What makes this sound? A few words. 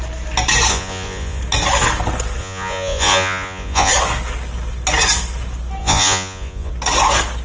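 spatula stirring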